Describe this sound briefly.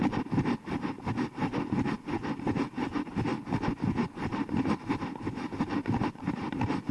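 Steady wind and handling rumble on an action camera's built-in microphone carried by a jogging runner, a low noise that flickers rapidly in loudness.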